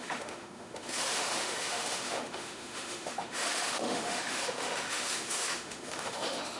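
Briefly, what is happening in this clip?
A plastic bag of shake powder rustling as it is handled and scooped from, with two sharp knocks.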